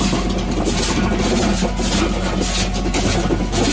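Tractor engine running steadily, a constant low hum.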